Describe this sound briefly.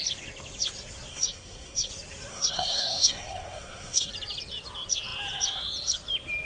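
Small songbirds singing.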